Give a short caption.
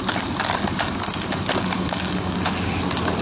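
Stovetop popcorn popping inside a foil-domed pan on a small canister gas stove: a quick irregular patter of sharp pops over a steady hiss.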